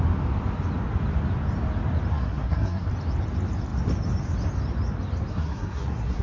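Small birds chirping in quick runs of short high calls over a steady low background rumble.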